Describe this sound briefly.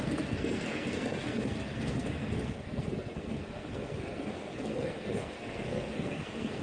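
Miniature railway train running along its track, heard from on board: a steady rumble of wheels on the rails with a fast clatter over the track.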